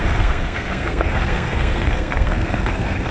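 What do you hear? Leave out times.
Mountain bike rolling fast down a gravel track.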